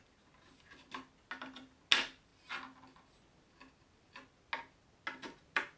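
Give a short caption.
Irregular clinks and knocks of steel rulers and small metal jig pieces being handled and set down on a wooden tabletop, some with a brief metallic ring.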